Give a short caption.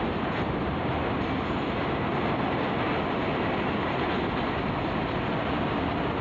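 Freight train of autorack cars rolling past: a steady, loud noise of steel wheels running on the rails.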